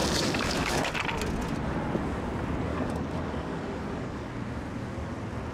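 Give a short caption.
Steady hiss of rain on a wet street.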